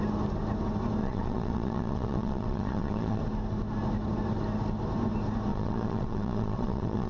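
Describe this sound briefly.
Car driving steadily at road speed: an engine hum held at one pitch under a constant wash of tyre and road noise, with no change in speed.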